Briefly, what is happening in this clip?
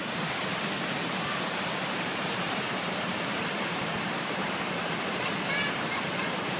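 Shallow stream rushing over rocks.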